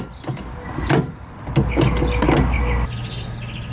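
A double-pole 20-amp circuit breaker for a pool pump snapped off and back on to power-reset the pump: two sharp clicks about a second apart, followed by a few fainter clicks.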